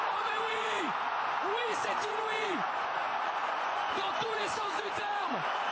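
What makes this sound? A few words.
stadium crowd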